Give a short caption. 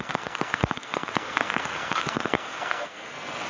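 Heavy rain falling steadily, with many individual drops striking hard close to the microphone.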